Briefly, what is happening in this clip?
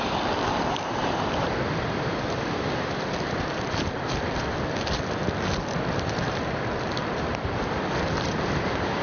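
Storm wind blowing hard across the microphone, mixed with lake waves crashing against a concrete seawall and spray blowing over it: a steady loud rush that swells now and then.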